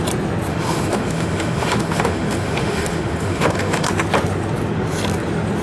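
Light clicks and rustling of a motorcycle wiring harness and its plastic connector being handled and routed by hand, with a few sharper clicks a little past the middle.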